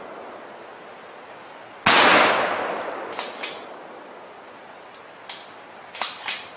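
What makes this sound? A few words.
gunshot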